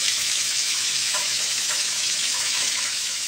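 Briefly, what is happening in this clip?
Beef kebab patties shallow-frying in hot oil in a pan: a steady sizzle with scattered pops and crackles.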